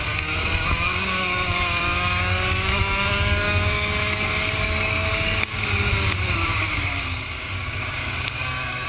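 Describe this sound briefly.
Vortex ROK two-stroke kart engine lapping at racing speed, its pitch climbing on each straight and falling off into the corners several times.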